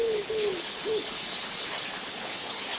Field Recordings taken during the sunrising of June the 22nd on a rural area around Derriaghy, Northern Ireland
Zoom H2n on XY
Lisburn, UK, 22 June, ~07:00